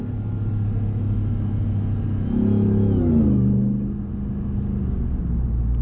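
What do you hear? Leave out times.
The 2021 RAM 1500 TRX's supercharged 6.2-litre Hemi V8 pulling the truck through several short bursts of acceleration.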